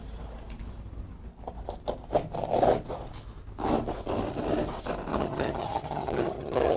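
Straight-bladed utility knife cutting carpet along the skirting board: several scraping, ripping strokes, with a few sharp clicks about two seconds in.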